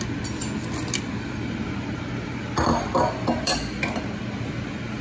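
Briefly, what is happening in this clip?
Scattered clinks and knocks of a utensil and food against a metal bowl as fried chicken pieces are added to noodles.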